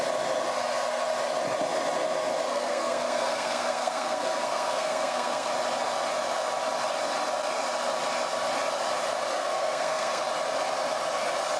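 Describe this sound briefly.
Electric hair dryer running steadily, blowing air with a constant whine over the rush.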